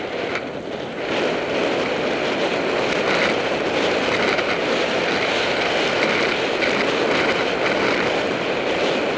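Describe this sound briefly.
Steady wind rush on a bike-mounted camera's microphone, mixed with mountain bike tyres rolling on loose dirt and small rattles and knocks from the bike over bumps as it rides fast downhill.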